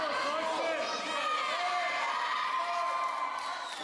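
Audience shouting and cheering, many voices overlapping.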